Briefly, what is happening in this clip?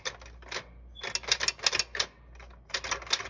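Keys of a 1977 Tomy's Tutor Typer toy typewriter being pressed, plastic clacking in quick runs of several strokes with short pauses between.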